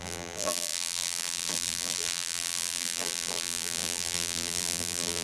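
Sliced onion and garlic hitting hot oil in a frying pan: a sudden loud sizzle starts just under a second in and goes on steadily, with a few light scrapes of a slotted spatula stirring them.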